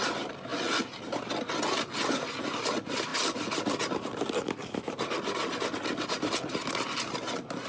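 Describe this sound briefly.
Fast, aggressive fingernail tapping and scratching close to the microphone: a dense run of quick taps over a continuous rasping scratch.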